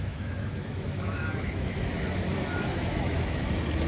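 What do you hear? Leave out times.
Steady street traffic: the low rumble of vehicle engines running on the road, growing slightly louder, with faint voices in the background.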